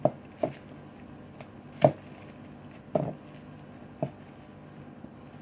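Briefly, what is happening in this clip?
Hands squeezing and kneading crumbly biscuit dough in a plastic mixing bowl: soft squishing and rustling, broken by about a dozen irregular sharp knocks of the bowl.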